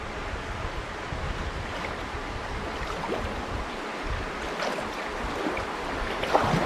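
Shallow river rapid rushing over rocks around a canoe, a steady wash of water, with a few light splashes about three, five and six and a half seconds in.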